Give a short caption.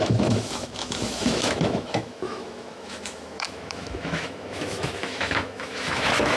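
Paper and cardboard being handled on a kitchen counter: scattered knocks and clicks.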